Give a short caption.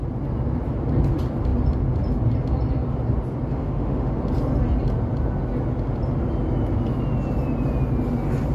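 Interior ride noise of a Solaris Trollino 12 IV trolleybus under way: a steady low rumble of the running gear and road.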